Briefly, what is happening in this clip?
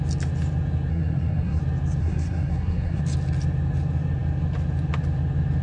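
A steady low hum with scattered light clicks of a kitchen knife against a plastic cutting board as pineapple is sliced.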